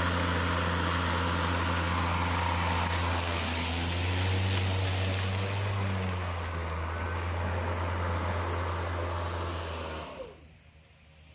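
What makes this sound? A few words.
lawn mower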